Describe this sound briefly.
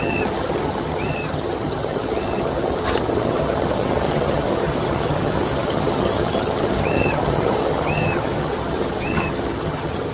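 Insects trilling steadily and high over a noisy background.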